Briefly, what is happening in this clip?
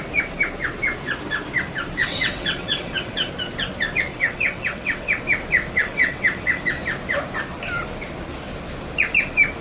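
Pet parrots calling.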